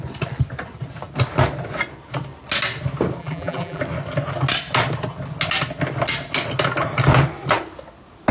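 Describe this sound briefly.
Mini Stampin' Cut & Emboss Machine being hand-cranked, a die-cutting plate sandwich passing through its rollers: a run of irregular mechanical clicks and knocks over a low steady hum for much of it.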